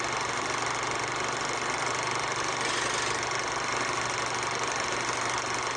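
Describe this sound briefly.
Film projector running: a steady mechanical whir and rattle with a low hum underneath, opening with a short burst of clicks.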